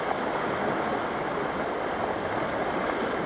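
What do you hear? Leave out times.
Shallow river water flowing over a pebble bed, a steady, even rush.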